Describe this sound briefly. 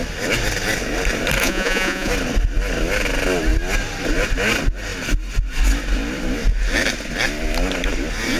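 Two-stroke off-road motorcycle engine revving up and down over and over as the throttle is worked through the trail, heard close from the rider's helmet camera. Sharp knocks come through now and then as the bike hits bumps and roots.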